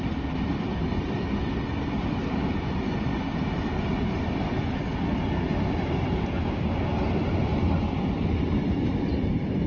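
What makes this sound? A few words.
steam train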